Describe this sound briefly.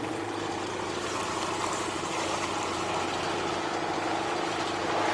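Outboard motor running steadily at low speed on an inflatable boat, with water washing along the hull.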